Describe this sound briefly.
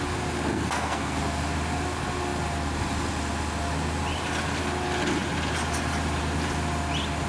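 Concrete pump truck's diesel engine running steadily with a constant low hum, driving the hydraulics as the boom folds up.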